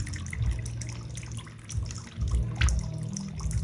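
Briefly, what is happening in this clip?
Bamboo water fountain: thin streams of water pour from bamboo spouts into water-filled bamboo cups, a continuous trickling and splashing.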